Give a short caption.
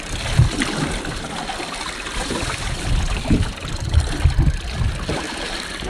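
Water lapping and slapping against the hull of a drifting small fishing boat, with irregular low thumps.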